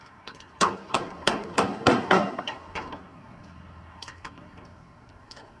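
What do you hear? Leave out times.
Hammer driving nails into wooden boards.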